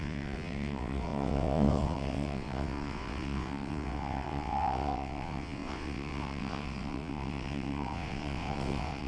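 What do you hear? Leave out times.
Running noise inside an MTR Tung Chung Line K-Train carriage in motion.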